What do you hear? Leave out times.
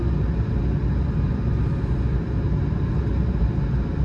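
Airbus A220-100 cabin noise in flight: a steady rumble of airflow and the Pratt & Whitney PW1500G geared turbofan engines, with faint steady whining tones above it.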